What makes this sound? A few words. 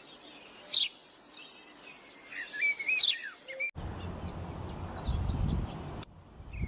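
songbird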